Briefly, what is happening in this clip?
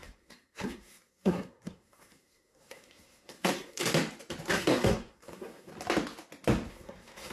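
A cardboard shipping box being handled and opened by hand. A few separate knocks and scrapes come as it is picked up and set on the lap.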